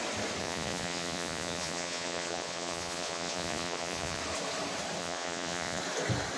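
Steady rushing noise from the running sludge dewatering plant, its pumps, motors and draining water, with a single short knock about six seconds in.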